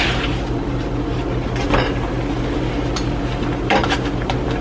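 Slotted nylon spatula scraping and clacking against a nonstick frying pan as it works under a cooking tortilla: a scrape at the start, then a few sharp knocks, the loudest about three and a half seconds in, over a steady low hum.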